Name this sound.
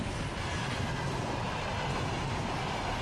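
passenger train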